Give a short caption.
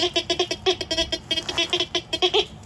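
TX 850 metal detector sounding a rapid, irregular series of short beeps at a few different pitches as its search coil passes over the dug soil.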